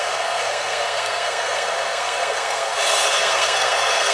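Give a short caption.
Gas torch burning with a steady hiss, heating a transmission gear's bore to expand it for a shrink fit on a frozen shaft.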